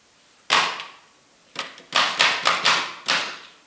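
Sharp knocks: a single one, then about a second later a quick, uneven run of about six more, each with a short ringing tail.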